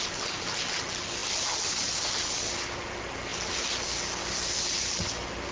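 Chalk scraping on a blackboard in a few long strokes as curved lines are drawn, over a steady background hiss.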